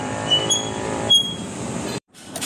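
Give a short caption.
Hand hammering and scraping on a sheet-metal motorcycle muffler pipe as it is fabricated: irregular hammer blows and clinks mixed with metal scraping.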